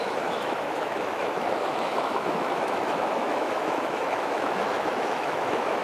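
River current running over a shallow riffle: a steady, soft rush of flowing water.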